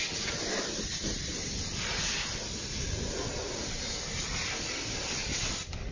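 A steady, loud hiss, like rushing air or escaping gas, that cuts off suddenly near the end.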